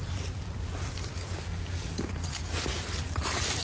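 Light rustling and a few small clicks and taps from movement and handling on gravel and dry leaves, over a steady low rumble.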